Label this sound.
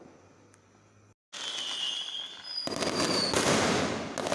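fireworks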